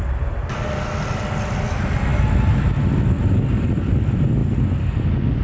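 Jet airliner engines rumbling, growing louder about two seconds in, with a faint whine above the rumble.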